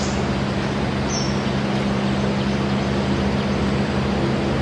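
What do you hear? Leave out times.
Outdoor woodland ambience.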